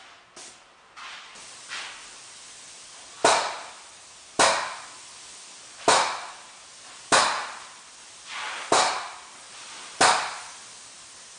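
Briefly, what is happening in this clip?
Paint spray rig applying primer.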